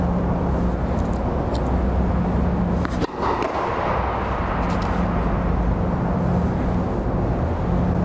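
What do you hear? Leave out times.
Steady, loud fan-like rushing noise with a low hum, the sort made by the blowers that keep an air-supported tennis dome inflated.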